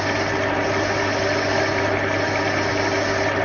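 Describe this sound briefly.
Small hobby metal lathe running steadily, its motor and gear drive humming, while the tool turns an aluminium part; a higher cutting noise comes and goes several times as the tool is fed in and backed off.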